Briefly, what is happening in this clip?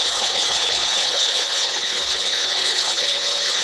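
Magic Bullet personal blender running, blending fruit and ice into a smoothie.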